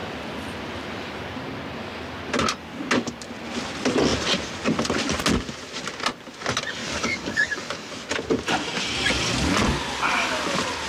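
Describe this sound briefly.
Car doors being opened and shut as people climb into a car.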